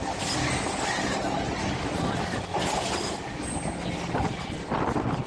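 Passenger train running along the track, heard from inside the carriage at an open window: a steady rumble and rattle of wheels on rails, with a louder stretch of clattering about five seconds in.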